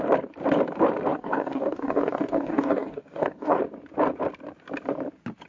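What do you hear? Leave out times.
Boilies rattling and tumbling inside a plastic bait bucket as it is shaken to coat them in liquid attractant.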